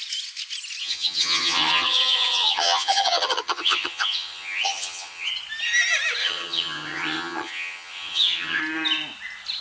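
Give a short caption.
Birds chirping.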